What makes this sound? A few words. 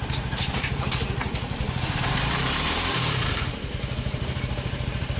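motorcycle engine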